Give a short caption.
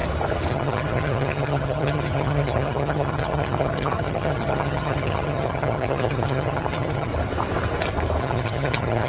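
Pot of sour fish curry broth at a rolling boil on a gas burner: steady bubbling with many small pops, over a steady low rumble.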